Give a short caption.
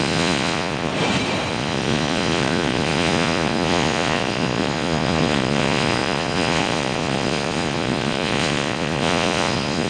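Freight trains rolling past: a steady rumble of steel wheels on rail, with short, high-pitched wheel squeals and scattered clacks coming and going throughout.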